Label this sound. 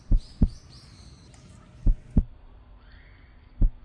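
footsteps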